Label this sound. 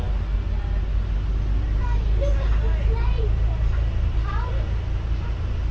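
bus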